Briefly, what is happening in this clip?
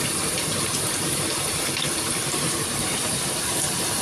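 Puff puff batter deep-frying in a basket deep fryer: a steady sizzle of hot oil with scattered small pops and crackles.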